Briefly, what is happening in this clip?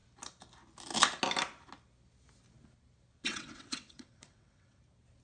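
Velcro on plastic toy food pieces being pulled apart: short rasping tears, about six of them.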